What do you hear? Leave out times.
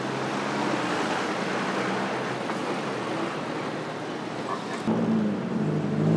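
City road traffic with buses and cars: a steady rumble of engines and tyres.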